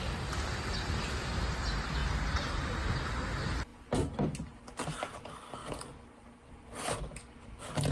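Steady low outdoor rumble, then a few sharp knocks and crinkles of plastic packaging as a wrapped plastic meat tray is handled and set down on a stone kitchen counter. The loudest knock comes near the end.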